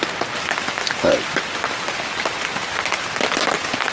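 Scattered raindrops falling as irregular sharp taps, with a quick run of them about three and a half seconds in.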